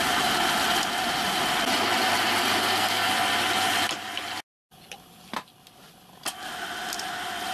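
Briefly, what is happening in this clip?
Pillar drill running, its bit cutting through stacked steel plates: a steady motor whine with the hiss of the cut.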